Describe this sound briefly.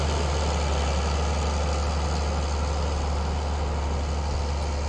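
Massey Ferguson 399 tractor's six-cylinder diesel engine running steadily under load while pulling a plow through the soil. It grows gradually fainter as the tractor moves away.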